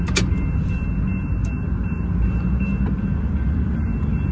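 Low, steady rumble of an approaching CSX train, heard from inside a parked car, with a few light clicks just after the start.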